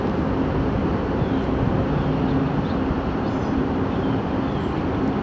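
A steady low rumble with a constant hum under it, and faint short songbird chirps scattered through, plus a couple of quick high ticking calls near the end.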